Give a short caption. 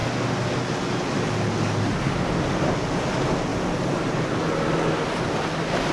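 Outboard engines of a Yellowfin center-console boat running steadily at speed, a low hum under the rush of churned water and surf.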